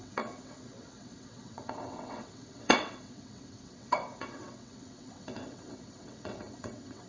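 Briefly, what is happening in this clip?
Dishes and cutlery being handled: scattered clinks and clatters, about ten in all.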